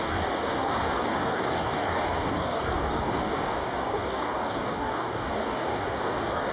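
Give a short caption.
River water rushing steadily, a churning, foam-flecked current.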